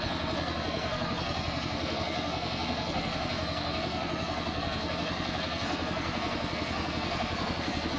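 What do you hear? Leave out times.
Homemade engine-driven circular saw bench ripping a hardwood log lengthwise: the engine runs steadily under load beneath the hiss of the big blade cutting through the wood. The sound shifts abruptly several times, the cutting hiss dropping away and coming back.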